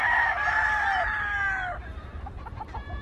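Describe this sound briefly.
Roosters crowing.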